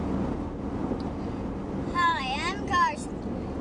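Steady road noise inside a moving car's cabin, with a child's high voice calling out about halfway through, its pitch sliding down and back up.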